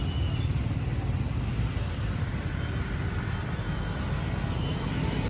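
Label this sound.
car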